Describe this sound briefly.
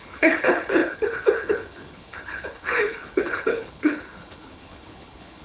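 A woman laughing softly.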